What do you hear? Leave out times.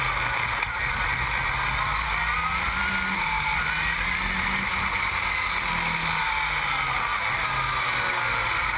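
Škoda 1.8-litre turbo engine of a four-wheel-drive rallycross buggy at racing speed, heard from on board, its revs rising and falling over and over through the lap.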